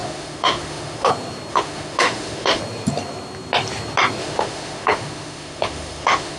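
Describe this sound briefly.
DIY wooden underwater-hockey stick knocking and flicking a round puck made from an ashtray wrapped in rubber and foam tape.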